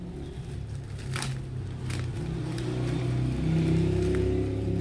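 A motor vehicle engine running close by, its low hum growing louder about three to four seconds in, while plastic packaging crinkles and gives a couple of sharp crackles as it is handled.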